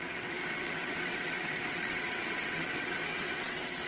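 Hardinge CHNC4-16C CNC chucker running a cycle with its spindle at about 2,000 RPM: a steady mechanical hum and whine while the turret slide moves. A brighter hiss joins in near the end.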